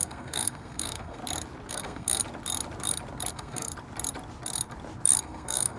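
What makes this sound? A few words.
ratchet wrench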